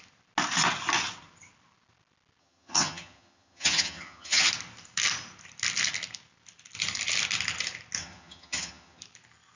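Clear plastic packaging bag crinkling and rustling as a USB cable is handled and unwrapped inside it, in irregular short bursts with brief pauses between them.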